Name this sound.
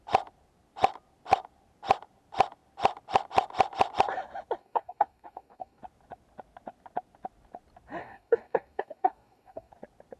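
airsoft gun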